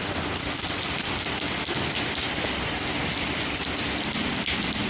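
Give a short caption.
Steady rain falling on a wet concrete yard: a constant hiss with many scattered sharp drop ticks.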